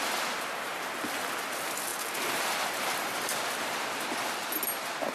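Steady rushing noise of high wind against the garage, swelling a little about two and a half seconds in, with a few light knocks and footsteps.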